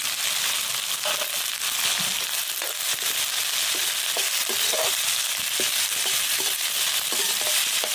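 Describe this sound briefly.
Chopped onions and green capsicum frying in hot oil in a black iron kadai: a loud, steady sizzle that starts suddenly as the onions drop in, with the steel slotted spatula scraping and clinking against the pan as they are stirred.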